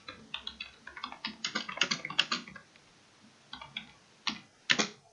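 Computer keyboard typing in bursts: a quick run of keystrokes for about three seconds, a pause, a few more keys between three and a half and four and a half seconds in, then typing again near the end.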